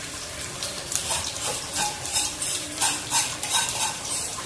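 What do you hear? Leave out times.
Tofu frying in hot oil in a wide pan.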